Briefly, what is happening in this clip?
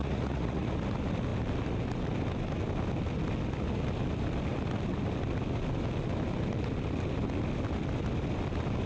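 Three Mercury outboards running at full throttle on a stepped center-console boat doing about 80 mph, a steady loud rush of engine, water and wind. Heavy wind noise on the microphone is mixed in with it.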